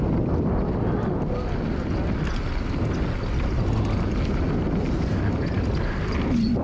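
Wind buffeting the microphone of a camera on a mountain bike riding downhill, over the steady rumble of knobby tyres rolling on a packed-dirt trail.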